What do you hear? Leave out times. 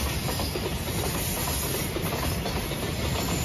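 Freight train hauled by a JR Freight EF210 electric locomotive passing close by, its container flatcar wheels clattering steadily over the rail joints.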